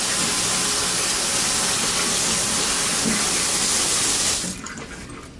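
Water running steadily from a bathroom sink faucet into the basin while hands are washed under it, then shut off abruptly about four and a half seconds in.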